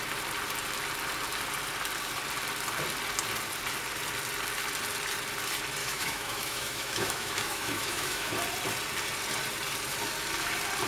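Chicken pieces sizzling steadily in a frying pan with oil and a little water that is cooking off, with a few light taps and scrapes from a silicone spatula breaking the pieces smaller.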